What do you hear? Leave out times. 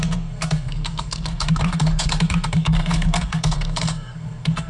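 Typing on a computer keyboard: rapid runs of key clicks.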